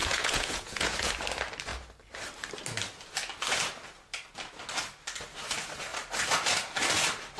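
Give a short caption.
Popeyes takeout bag and its paper wrapping crinkling and rustling as they are opened and handled.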